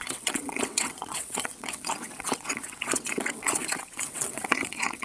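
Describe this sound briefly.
Close-miked biting and chewing of honeycomb on a warm kirimochi rice cake: crackly clicks from the wax comb and sticky, chewy mouth sounds.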